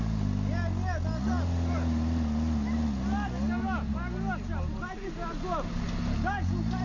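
Off-road buggy's engine revving hard in two long surges as it tries and fails to climb a muddy slope under power.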